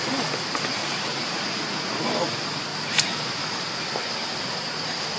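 Insects droning steadily on one high, thin tone, with a single sharp click about two and a half seconds in.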